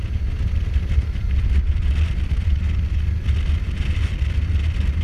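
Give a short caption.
Kawasaki Versys 1000 inline-four motorcycle pulling away and riding on a dirt road, its engine rumble and the wind noise growing steadily louder as it picks up speed.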